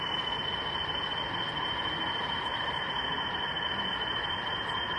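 Model Class 40 diesel locomotive running along a layout, giving a steady high-pitched whine over constant background noise.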